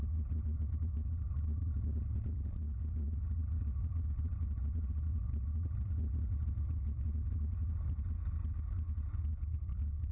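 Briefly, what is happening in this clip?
Wind buffeting a GoPro's microphone on a bicycle speeding downhill.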